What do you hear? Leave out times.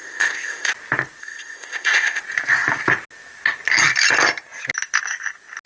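Clicks, clinks and scrapes of steel on steel as a Triumph T120R piston and connecting rod are worked by hand: a wire gudgeon-pin circlip is picked out of the piston and a tube is set against the piston.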